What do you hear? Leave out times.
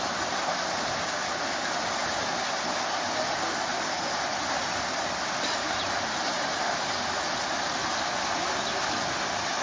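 Steady rushing of flowing river water, an even hiss with no separate splashes standing out.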